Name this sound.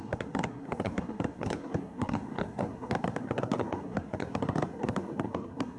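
fireworks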